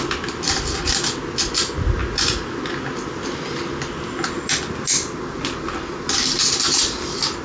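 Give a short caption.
Irregular small clicks and taps of a hex key and small screws being handled against the shell of a SABRE M20 toy foam-dart blaster, with a few soft low thumps of the blaster moved on the work mat.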